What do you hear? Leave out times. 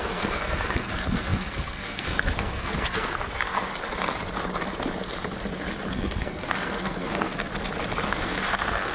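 Wind buffeting a moving camera's microphone, a continuous rush with low rumbling gusts and no pauses, as it travels along a dirt trail.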